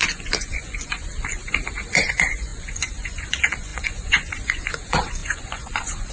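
A cat licking and eating food from a hand: faint, quick, irregular clicking mouth sounds, with two sharper clicks about one and a half seconds in and another about four and a half seconds in.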